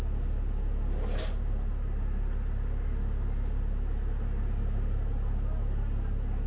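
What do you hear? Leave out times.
Double-decker bus heard from on board.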